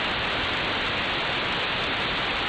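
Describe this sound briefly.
Wind rushing over the microphone of a motorcycle-mounted action camera at motorway speed: a loud, steady hiss that buries the motorcycle's engine note.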